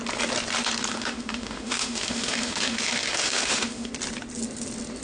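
Clear plastic packaging crinkling as a new saw chain is unwrapped by hand. The rustling is busiest at first and eases off about four seconds in.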